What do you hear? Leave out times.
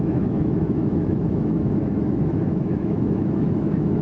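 Steady low drone of a jet airliner's cabin noise heard beside the wing window.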